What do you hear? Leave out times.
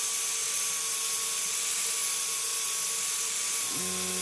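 A few light clicks and knocks.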